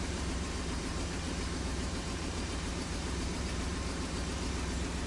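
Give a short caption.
Twin-turbo Jaguar V12 idling steadily at about 850–950 rpm under Megasquirt engine management, its ignition timing newly corrected.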